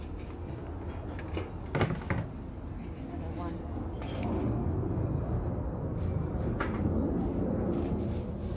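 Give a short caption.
Handling noises from outdoor food preparation: a few sharp knocks.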